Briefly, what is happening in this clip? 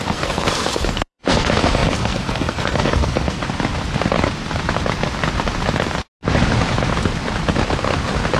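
Rain pattering on the tarp overhead: a steady dense spatter of small drops.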